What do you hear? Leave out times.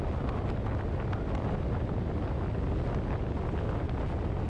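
Steady wind and road noise from a moving vehicle, with wind rumbling on the microphone.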